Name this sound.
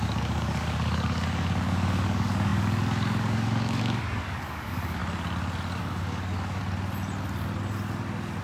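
vehicle engine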